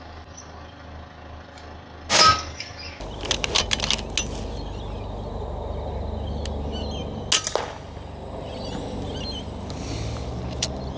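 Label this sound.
air rifle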